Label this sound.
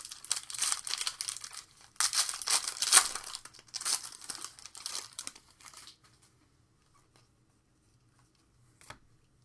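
card pack wrapper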